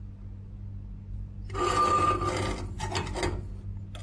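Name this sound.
metal parts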